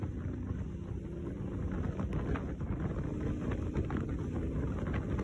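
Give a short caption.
Honda Africa Twin's parallel-twin engine running steadily on the move, mixed with wind buffeting the microphone.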